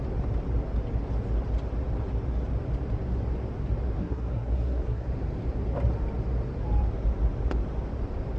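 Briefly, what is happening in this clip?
Amtrak passenger train running, heard from inside the carriage: a steady low rumble of wheels on rails with a few faint clicks.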